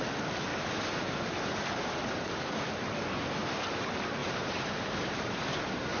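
Steady waterside noise: the wash of a boat's wake on the river and wind buffeting the microphone, with a faint low hum of a boat motor underneath.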